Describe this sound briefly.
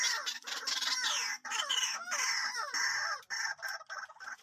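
White-breasted waterhens calling.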